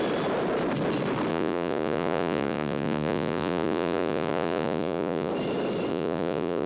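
Rocket engines at liftoff: a loud, steady rushing noise that eases off near the end.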